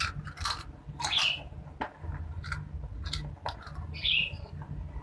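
Someone chewing snacks close to the microphone: three louder noisy bites in the first second and a half, then soft clicks and mouth smacks. A brief high-pitched sound about four seconds in.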